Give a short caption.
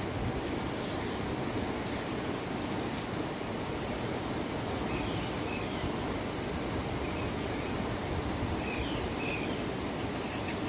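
Insects chirping outdoors.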